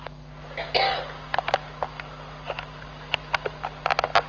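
The lead-in of a recording played from a small handheld player held against a stage microphone: a steady electrical hum with scattered irregular clicks, and a short cough-like noise about a second in.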